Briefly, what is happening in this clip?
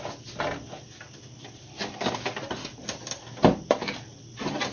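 Plastic rear case of a flat-screen TV being lifted and turned over by hand: scattered clicks, scrapes and rustles.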